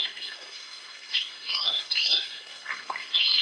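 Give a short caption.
A flock of European goldfinches twittering with many short, bright calls, over light splashing as the birds bathe in shallow water.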